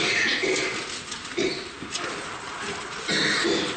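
A man coughing and clearing his throat several times, the strongest cough at the very start and another near the end.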